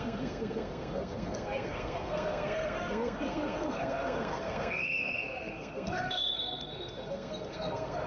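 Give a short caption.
Voices echoing in a large sports hall, with four short high squeaks of wrestling shoes on the mat as the wrestlers grip and push on their feet.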